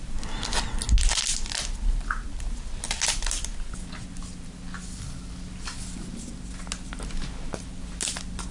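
Foil sachet of magnetic powder crinkling as it is handled and snipped open with scissors, with a few sharp crackles standing out. A faint steady low hum comes in about halfway.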